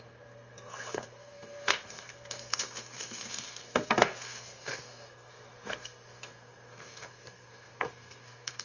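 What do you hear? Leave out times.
A box of trading cards being opened and the cards unwrapped and handled.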